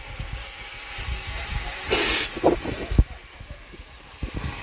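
Steam traction engine standing in steam: a steady hiss of steam, with a short, loud burst of escaping steam about two seconds in.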